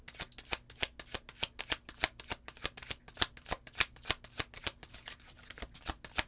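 A deck of tarot cards being shuffled by hand: quick, crisp card-on-card flicks, about five a second, running on without a break.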